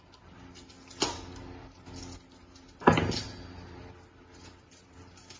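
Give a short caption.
Hand tools and fixture hardware being handled on a metal light profile.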